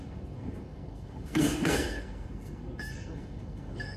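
Two punches landing on boxing focus mitts in quick succession, a one-two about a quarter second apart, each a sharp hit.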